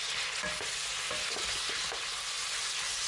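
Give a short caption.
Diced beef sizzling steadily in a hot non-stick wok, with scattered clicks and scrapes of a plastic slotted spatula stirring it.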